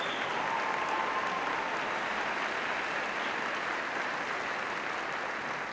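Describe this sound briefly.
A large audience applauding steadily, with scattered voices calling out over the clapping.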